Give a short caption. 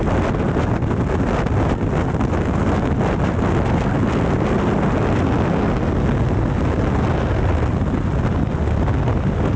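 Motorcycle cruising at steady highway speed: loud, constant wind rushing over the microphone, with the engine and road noise running underneath.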